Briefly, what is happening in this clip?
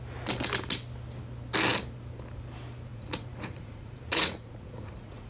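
Handling noise from a toy train engine being moved about on a plastic toy track set by hand.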